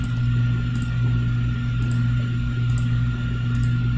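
Steady low electrical hum that the owner blames on a Surface Pro 4 heating up while recording the screen, with faint scattered clicks on top.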